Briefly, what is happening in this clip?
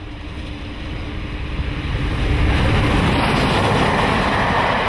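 Steam locomotive 70000 Britannia, a BR Standard Class 7 two-cylinder Pacific, hauling a train of coaches.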